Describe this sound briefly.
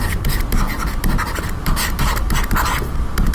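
A stylus scratching and tapping on a writing surface in short, irregular strokes as a word is handwritten.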